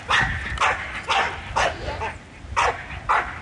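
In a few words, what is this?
dog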